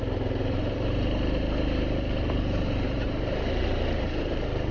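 Yamaha XTZ 250 Lander's single-cylinder engine running at steady revs as the bike is ridden along.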